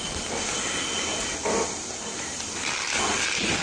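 Mostly quiet, with a faint click early and faint rustling and shuffling that grows over the last second or so, as a dog moves about on its bedding.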